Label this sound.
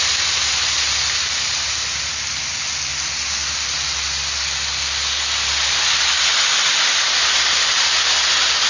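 sizzling meat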